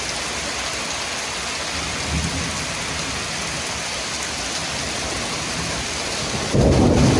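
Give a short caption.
Heavy rain falling steadily.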